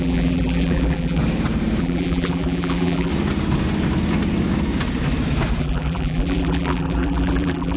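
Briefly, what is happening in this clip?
Chevy 350 V8 in a 1979 Jeep CJ-5 pulling the Jeep along a wet dirt track, heard from inside the cab.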